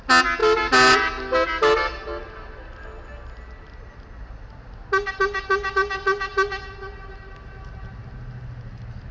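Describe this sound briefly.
Ship horns sounding in chords of several notes over a steady low rumble. A single blast comes first.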